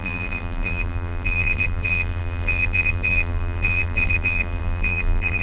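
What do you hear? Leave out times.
Drone remote controller beeping: short high beeps, singly and in quick runs of two or three, repeating irregularly and without stopping. A steady low rumble sits underneath.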